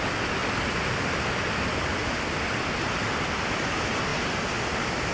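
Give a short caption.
Fast water rushing and churning over rocks in a stony river channel below a dam gate, a steady hiss of white water.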